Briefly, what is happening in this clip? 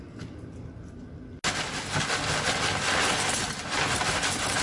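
Cornflake cereal poured into a glass mug of Greek yogurt.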